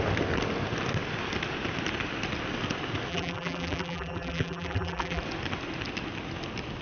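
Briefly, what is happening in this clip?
Model railway wagon rolling along the track, heard from on board.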